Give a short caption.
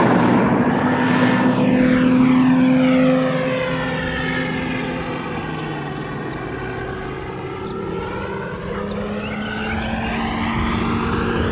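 Hangar 9 60-size electric RC P-47 model with an onboard engine-sound system flying low passes.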